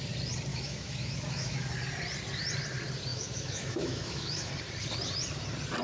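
Small birds chirping in short rising calls, a few a second, over a faint low steady hum; a single knock about four seconds in.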